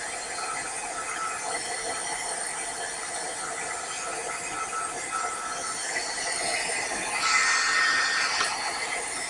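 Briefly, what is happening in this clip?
Craft heat gun running steadily, its fan blowing hot air onto black embossing powder to melt it over a stamped image.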